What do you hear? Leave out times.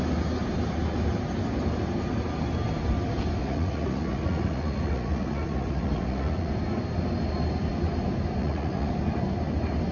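Sikorsky S-76C's twin Turbomeca Arriel 2S2 turboshaft engines winding down at shutdown.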